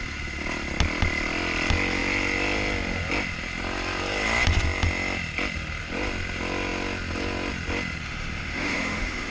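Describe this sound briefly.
KTM 150 XC-W TPI's fuel-injected 150 cc two-stroke engine being ridden on a dirt trail, revving up and down as the throttle opens and closes, heard from on the bike.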